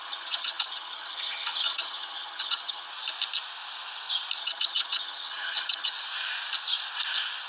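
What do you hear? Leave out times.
Small bird pecking with its beak at food on a wooden perch.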